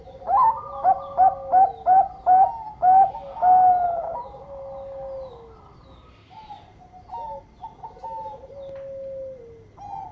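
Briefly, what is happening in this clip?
Bangkok-strain zebra dove (perkutut) singing.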